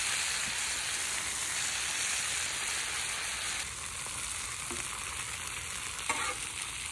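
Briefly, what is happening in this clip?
Bacon, diced potatoes and sausages sizzling in hot fat on a round steel griddle, a steady hiss. A few sharp clicks from metal tongs on the steel as the food is turned.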